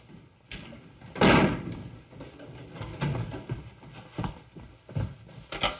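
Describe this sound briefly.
Footsteps and knocks on a hard floor.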